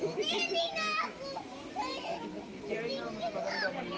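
A small child's excited high-pitched voice squealing and calling out without clear words, strongly around half a second to a second in and again near the end, over lower adult voices.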